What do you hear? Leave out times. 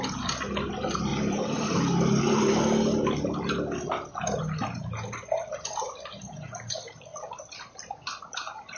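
Several dogs eating wet food from stainless steel bowls: wet chewing and smacking with many small clicks against the bowls.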